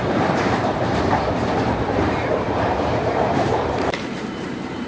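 London Underground train running through a tunnel, heard inside the carriage: a loud, steady rumble with rattling from the wheels and car body. About four seconds in it suddenly gets quieter and the low rumble falls away.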